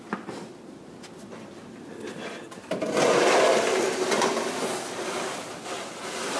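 Snow shovel scraping along a concrete driveway as it pushes snow: faint scrapes and taps at first, then a loud, continuous rough scrape starting about two and a half seconds in.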